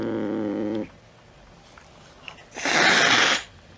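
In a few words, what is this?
cat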